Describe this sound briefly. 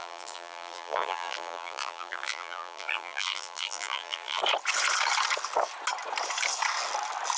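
Steel portable engine hoist being handled, set up and rolled: irregular metal clanks, clicks and rattles as its parts knock together.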